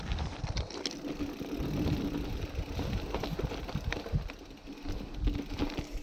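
Giant Trance full-suspension mountain bike rolling over a rocky limestone trail: tyres crunching over rock and loose stones, with many small clicks and knocks as the bike rattles, over a steady low rumble.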